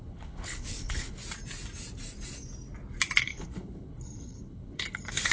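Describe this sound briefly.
Aerosol spray-paint can hissing in a quick series of short bursts as bare spots on a steel rack are touched up, with longer pauses between later bursts.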